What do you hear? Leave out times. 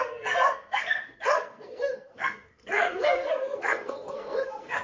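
Many dogs barking at once in their kennels, a dense overlapping chorus of barks and yips with only brief lulls.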